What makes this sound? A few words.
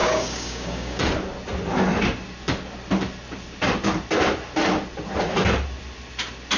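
kitchen handling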